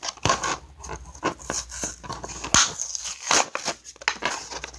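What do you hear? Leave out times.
Cardboard and clear plastic toy-car packaging being pried open by hand: irregular crinkling, scraping and tearing.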